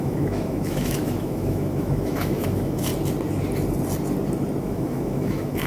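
White Arabic flatbread being torn apart by hand: a scattering of short, crisp tearing crackles over a low steady hum.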